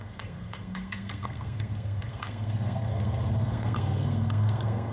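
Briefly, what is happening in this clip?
Plastic ladle stirring buttermilk in a glass jug.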